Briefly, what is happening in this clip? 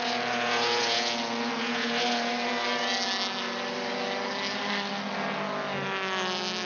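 Several circuit race cars running hard past one after another, their engine and exhaust notes overlapping and rising and falling in pitch as they accelerate and lift through the corner.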